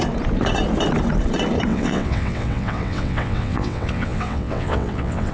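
Mountain bike ridden over a rough dirt and gravel track: dense irregular clicking and rattling from the bike over the bumps, with the rear hub's freehub ratcheting as it coasts, and a louder clatter about half a second in.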